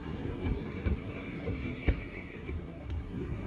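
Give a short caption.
Heritage railway passenger carriages rolling slowly past, their wheels clicking and knocking irregularly over the rail joints.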